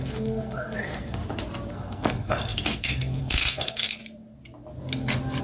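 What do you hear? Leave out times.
Clear plastic shrink-wrap crinkling and rustling as it is peeled off a DVD case, with scattered sharp clicks of the case being handled.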